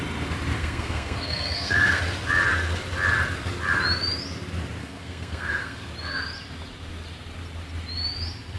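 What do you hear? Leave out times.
Birds calling outdoors.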